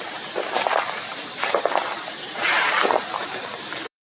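Footsteps crunching through dry leaf litter, a few irregular crackling steps over steady outdoor background noise.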